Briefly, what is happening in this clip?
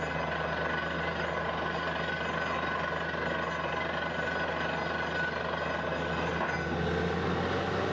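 Truck-mounted borewell drilling rig at work: its engine and air compressor running steadily while compressed air blasts water and rock cuttings up out of the bore around the drill pipe.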